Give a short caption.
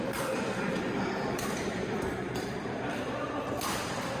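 Badminton rally.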